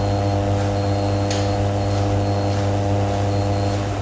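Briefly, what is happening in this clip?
Steady electrical hum of a glass-top electric hob heating a steel pot of water back toward the boil.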